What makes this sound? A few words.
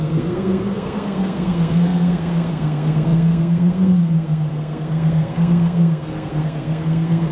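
outboard motor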